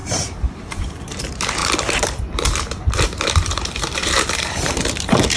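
Paper and plastic wrapping crinkling as it is handled, in irregular crackles with a louder crackle near the end.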